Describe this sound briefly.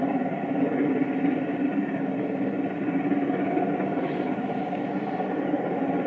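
LMS Princess Coronation Class 4-6-2 steam locomotive 46233 Duchess of Sutherland approaching and passing while working hard under steam, with its coaches running on the rails.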